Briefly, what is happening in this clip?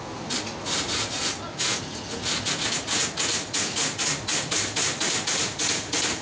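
Steel wires clicking and rattling against a wire mesh as it is woven by hand.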